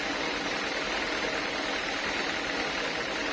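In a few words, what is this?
band sawmill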